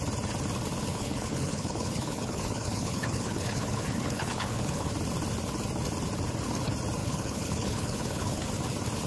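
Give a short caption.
A site concrete mixer running steadily, its engine and turning drum giving a continuous mechanical noise.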